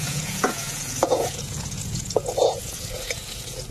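Hot oil sizzling in a metal wok as fried brinjal strips are lifted out and drained with a slotted metal spatula, which clinks against the pan and plate a few times.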